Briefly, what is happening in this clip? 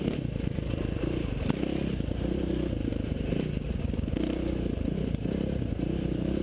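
KTM 530 XC-W dirt bike's single-cylinder four-stroke engine running on a rough trail, its note rising and falling with the throttle, with the clatter of the bike over rocky ground.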